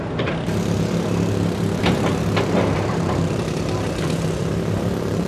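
Kobelco tracked excavator's diesel engine running steadily at close range, with a few short sharp knocks from the machine in the middle of the stretch.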